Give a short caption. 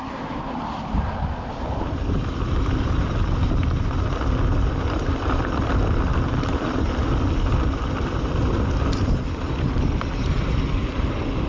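Mountain bike riding along a trail: steady wind rumble on the microphone mixed with tyre noise, with a few brief clicks and rattles from the bike.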